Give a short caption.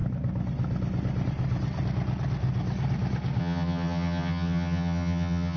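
Harley-Davidson CVO Ultra Limited's Screamin' Eagle 110 cubic-inch fuel-injected V-twin idling steadily.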